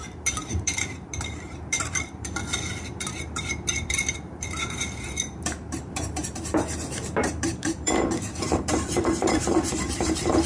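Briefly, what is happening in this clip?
Wire whisk beating egg yolks by hand in a porcelain bowl: a fast, steady run of scraping clicks as the wires strike and rub the bowl.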